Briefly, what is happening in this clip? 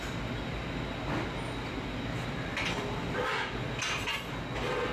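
Commercial kitchen line at work: a steady rushing noise from the exhaust hood and the loaded flat-top griddle, with scattered clinks and clanks of utensils, pans and plates.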